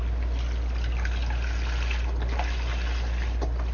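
Chicken broth pouring from a carton into a pan in a steady trickle, over a steady low hum.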